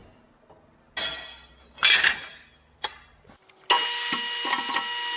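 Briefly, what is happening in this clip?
A few separate metal clanks and knocks as a toothed steel bar is handled and clamped.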